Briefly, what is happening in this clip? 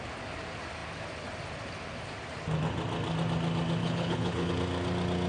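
Diesel four-wheel-drive pickup truck pulling a weight-transfer sled at full throttle.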